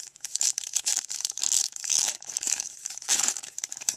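Foil wrapper of a baseball card pack being torn open and crumpled by hand: a dense, uneven crinkling crackle.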